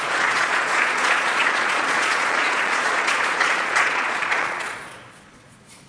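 Audience applauding for about five seconds, dying away near the end.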